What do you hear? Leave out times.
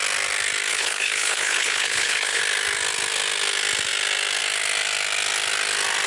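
Electric animal hair clipper running continuously, a steady buzz of constant pitch as its blades shear the hair on a horse's lower leg.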